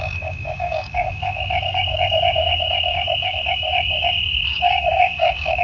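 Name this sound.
frog chorus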